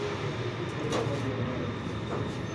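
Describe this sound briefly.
Steady low hum and background noise of a car service garage.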